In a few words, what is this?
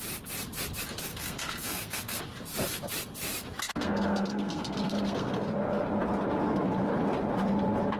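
sanding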